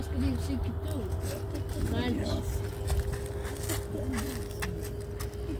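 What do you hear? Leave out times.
Indistinct voices over a steady low hum.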